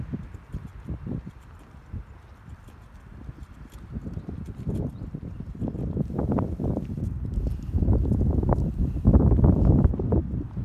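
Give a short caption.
Handheld phone microphone picking up the walker's own movement.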